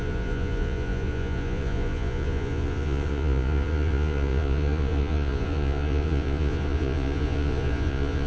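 Engine of a paddy-threshing machine running steadily, growing a little louder about three seconds in.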